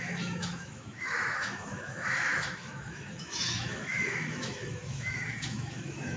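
Crow cawing repeatedly, with two louder caws about one and a half and two and a half seconds in, then weaker ones.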